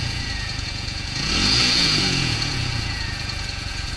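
TVS Apache RTR 200 single-cylinder engine idling, blipped once about one and a half seconds in: the revs rise and fall back to idle. The carburettor's fuel screw is still being set, and the rider hears a slight hesitation in the response.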